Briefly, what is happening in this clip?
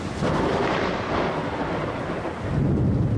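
Heavy rain with a series of close thunderclaps, about five in all, each a sudden crack that trails off into rumbling.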